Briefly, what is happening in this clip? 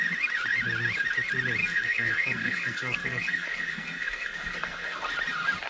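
Trolling reel's ratchet clicker buzzing rapidly as line pays out.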